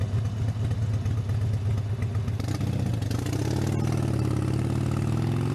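Harley-Davidson Sportster 72's air-cooled V-twin running with a steady low rumble, then pulling away, its pitch rising from about the middle onward.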